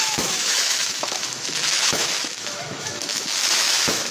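Fireworks going off: three sharp bangs about two seconds apart, with smaller cracks between them over a steady crackling hiss.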